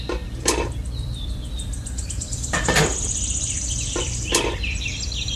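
A few light clicks and knocks as small tin toy buckets are picked up and handled, over a steady low background hum. Birds chirp near the end.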